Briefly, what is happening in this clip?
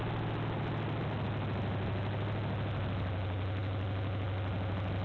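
Rebuilt Chevrolet 283 small-block V8 with a somewhat high-lift cam and a four-barrel carburetor, running loud and steady on gas poured straight into the carburetor, on its first run after years of sitting.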